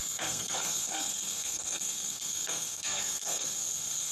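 Chopped onions and garlic sizzling in hot oil in a non-stick pan, stirred with a spoon that scrapes and taps the pan about three times a second over the steady hiss of the frying.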